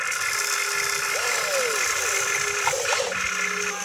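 Radio-controlled excavator running, its motors and pump whirring with a high hiss as the boom lifts and the bucket curls, with a short squeal about one and a half seconds in.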